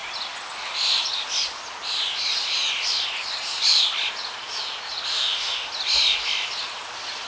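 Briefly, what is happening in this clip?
Small birds chirping and twittering in quick, irregular runs over a steady faint hiss.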